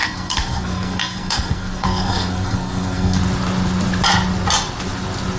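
Chicken karahi sizzling in an aluminium pot over a high gas flame, while a metal spoon clinks against the bowl and pot as yogurt is scraped in. Two louder knocks come a little past four seconds.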